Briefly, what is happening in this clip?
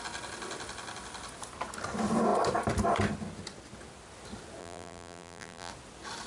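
Robot arm servo motor run directly off a 9-volt battery, whirring steadily through its gearing as it swings the aluminium arm joint.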